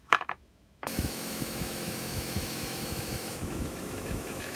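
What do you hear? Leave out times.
Bench grinder running with rusty cast-iron hand plane parts pressed against its spinning wheel to clean them.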